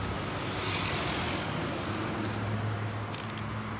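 Street traffic noise with a steady low engine hum underneath, and a few faint clicks near the end.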